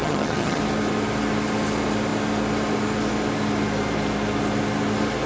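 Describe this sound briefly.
Work-truck engine idling steadily.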